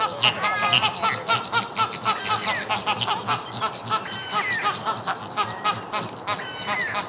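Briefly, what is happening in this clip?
A flock of Chilean flamingos calling.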